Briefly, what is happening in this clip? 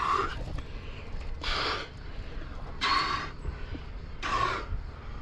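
Rock climber's hard, rhythmic breathing close to the microphone.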